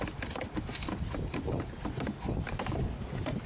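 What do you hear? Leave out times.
Hands refitting the plastic cover over a truck's cabin air filter: a series of irregular clicks and knocks.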